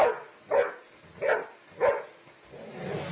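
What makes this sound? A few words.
dog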